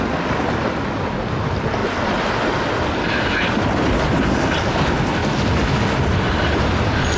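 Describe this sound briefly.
Sea swell washing against the rocks, with wind buffeting the microphone.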